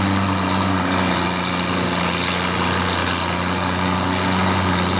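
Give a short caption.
Oliver 880 farm tractor's engine running steadily under load, pulling a weight-transfer sled down the track, its pitch holding nearly level throughout.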